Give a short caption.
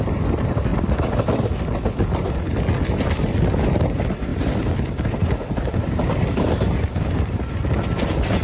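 Loud wind buffeting the microphone over the steady rumble and rattle of an express train's coaches running at about 100 km/h, heard at an open coach window.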